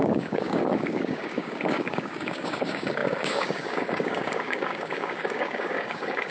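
Geothermal hot water bubbling up through holes and cracks in paving stones: a dense, continuous crackle of small pops, with one sharper pop about three and a half seconds in.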